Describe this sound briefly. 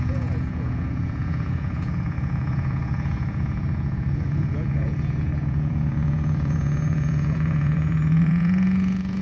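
Duramax turbo-diesel V8 in a Chevrolet Silverado pickup running under full load while pulling a sled.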